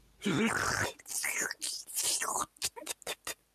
Sound effects > Human sounds and actions
Weird monster noises for games (made by me)
effect, monster, sound